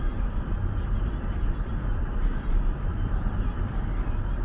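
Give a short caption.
Steady road and engine noise inside a car cruising on a highway, heaviest in the low rumble.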